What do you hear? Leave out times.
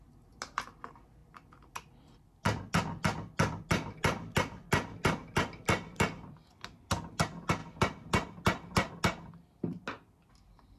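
A mallet tapping a nail held as a punch against a circuit breaker's rivet to drive it out.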